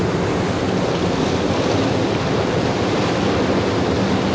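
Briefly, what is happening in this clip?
Outboard motors running at speed as boats cross choppy inlet water, with waves and spray splashing and wind buffeting the microphone.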